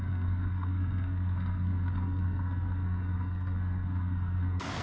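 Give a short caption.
Propeller-driven light sport aircraft, a Czech SportCruiser with its Rotax 912 four-cylinder engine, running at low taxi power with a steady low drone.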